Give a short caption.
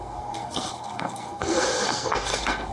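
Hardcover book being handled and opened.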